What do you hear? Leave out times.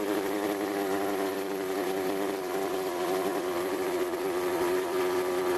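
Motorcycle engine running under load at a steady cruising speed.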